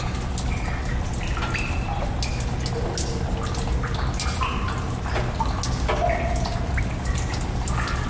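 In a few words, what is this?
dripping water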